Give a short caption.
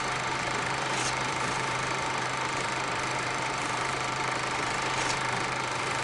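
Old film projector running.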